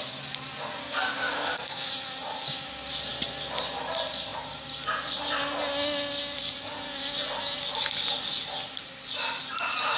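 Honeybees buzzing close by as they work a flower; the buzz swells and fades as they move about. A steady, pulsing high-pitched chirring runs behind it.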